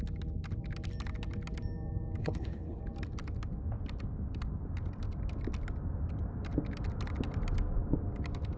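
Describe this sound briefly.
Fast typing on a laptop keyboard: a dense, irregular run of key clicks over a low steady drone.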